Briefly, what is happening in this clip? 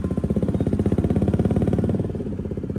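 KTM RC motorcycle engine running: first a steady idle.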